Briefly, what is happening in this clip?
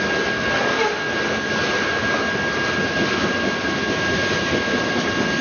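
Freight train of covered hopper grain cars rolling past: a steady rumble of steel wheels on the rails, with a thin, steady high-pitched wheel squeal running through it.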